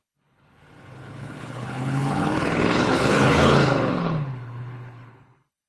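A car engine passing by: the sound swells from silence to a peak about three and a half seconds in, then its pitch drops as it fades away.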